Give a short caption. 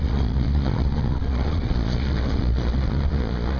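Double-stack intermodal container train rolling past at close range: a steady rumble of steel wheels on rail from the loaded well cars.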